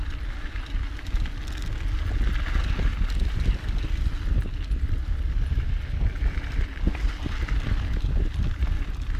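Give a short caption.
Mountain bike rolling along a dirt trail: steady tyre noise with scattered knocks and rattles over bumps, under a heavy wind rumble on the microphone.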